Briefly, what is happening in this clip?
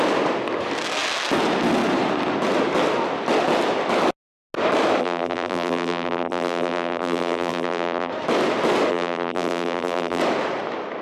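Aerial fireworks display going off overhead: a dense, near-continuous barrage of bangs and crackles.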